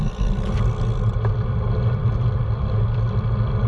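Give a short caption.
Wind buffeting a handlebar-mounted action camera's microphone, with tyre noise from a road bike rolling on asphalt.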